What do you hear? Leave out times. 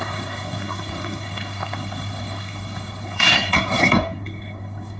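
Food cooking in a pot on the hob, a steady bubbling hiss with scattered small clicks.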